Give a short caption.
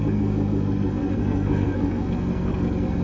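2008 Chevrolet Corvette V8 running through long-tube headers, high-flow cats and an X-pipe with turndowns and no mufflers, idling steadily.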